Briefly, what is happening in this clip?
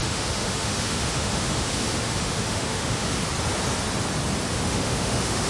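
Ocean surf breaking on a rocky shore.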